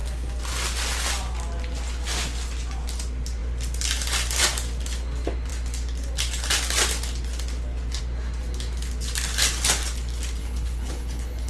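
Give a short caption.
Trading-card pack wrappers being torn open and crinkled, in irregular short crackly bursts, over a steady low electrical hum.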